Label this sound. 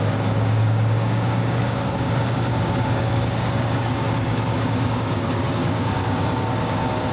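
tractor engine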